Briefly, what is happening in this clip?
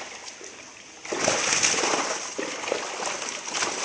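Rohu carp thrashing in a crowded net drawn up in the water, splashing hard.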